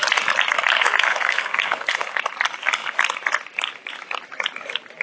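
Audience applauding, a dense patter of many hands clapping that thins out and dies away over the last second or so.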